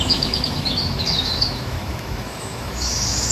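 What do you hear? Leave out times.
Songbirds singing outdoors: a series of short high chirps and trills.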